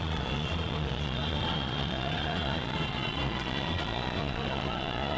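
Busy street traffic: motorbike and car engines running, with voices in the background.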